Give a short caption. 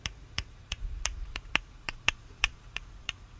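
Close-miked clicking, tapping and light scraping of a metal flashlight being handled and taken apart, its tube, screw-on head and batteries knocking together. Soft low bumps come in now and then.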